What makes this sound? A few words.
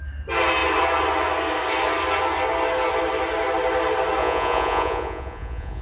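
train horn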